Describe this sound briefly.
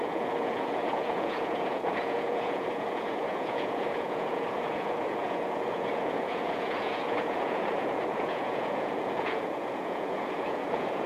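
Bakery conveyors and dough-handling machinery running: a steady mechanical clatter with a faint hum and occasional sharp clicks.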